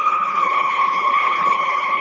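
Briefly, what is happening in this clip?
Shark Sonic Duo hard-floor cleaner running with its polishing pad on a hardwood floor: a steady high motor whine that wavers slightly in pitch.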